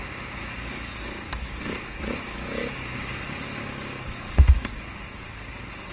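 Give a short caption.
KTM 450 XC-W dirt bike's single-cylinder four-stroke engine running as the bike is ridden over a rough dirt trail, with clatter from the bike.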